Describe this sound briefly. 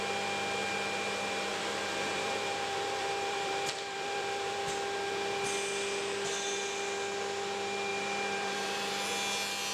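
Schirmer EF corner rounding milling machine starting up.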